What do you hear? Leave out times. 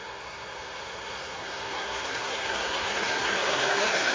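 A locomotive running light, with no carriages, passes on the main line.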